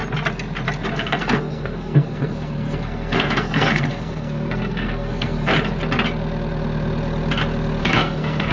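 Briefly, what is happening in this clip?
Excavator's diesel engine running steadily as the boom and bucket work, with frequent irregular knocks and clanks from the digging arm and bucket as it scoops mud and water.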